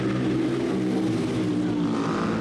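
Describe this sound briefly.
Small four-stroke engines of mini shifter ATVs racing laps, their pitch rising and falling again and again as they accelerate, shift gears and back off for the turns.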